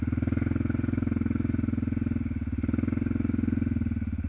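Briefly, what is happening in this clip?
Honda Rincon ATV's single-cylinder four-stroke engine running steadily on the throttle.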